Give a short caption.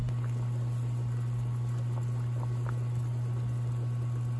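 A steady, unchanging low hum.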